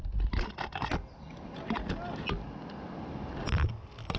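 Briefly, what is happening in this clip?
Handling noise: irregular knocks, clicks and scrapes as the Arrma Kraton V4 RC truck and the camera pressed against it are moved about on a gritty path.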